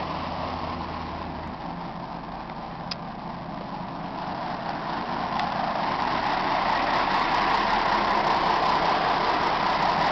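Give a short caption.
Caterpillar 980C wheel loader's diesel engine running steadily.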